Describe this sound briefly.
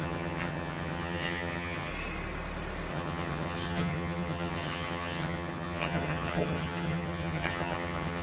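Backhoe's diesel engine running steadily under digging load, heard from the operator's seat, with the hydraulics working the boom and bucket. Several short clanks and knocks from the bucket and boom.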